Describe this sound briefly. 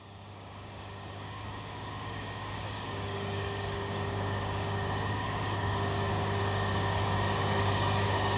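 Diesel engine of a crawler-mounted railway track-laying machine running steadily.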